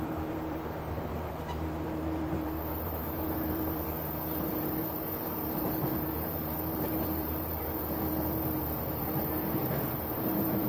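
Running noise inside a JNR 185 series electric train, recorded at the gangway between cars: steady rumble of wheels on rail with the MT54 DC traction motors and gears whining at a constant pitch.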